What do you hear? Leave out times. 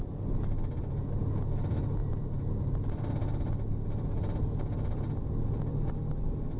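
Scania K410 double-deck coach's rear-mounted six-cylinder diesel engine running as the coach drives, a steady low drone, heard from inside the coach.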